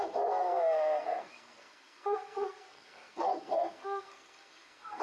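Coonhound baying: one long, wavering howl lasting about a second, then short barks in clusters of two or three.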